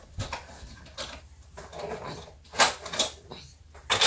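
Cardboard toy boxes handled against a shelf: several light knocks and scrapes, the loudest near the end.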